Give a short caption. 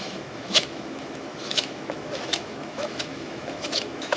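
Metal palette knife scraping and dabbing thick modeling paste on a canvas: an uneven string of short scrapes and taps.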